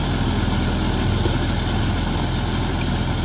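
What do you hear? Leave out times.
Mahindra 575 DI Yuvo Tech+ tractor's four-cylinder diesel engine running steadily under load while driving a rotavator through a flooded paddy field.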